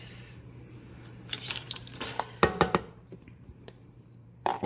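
A spatula scraping whipped butter off a stand mixer's beater, with a run of sharp clicks and knocks, some of them briefly ringing, as the beater and spatula strike the stainless steel mixing bowl, about one and a half seconds in and again near the end.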